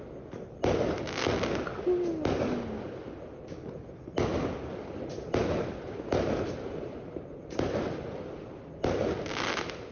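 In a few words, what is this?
fireworks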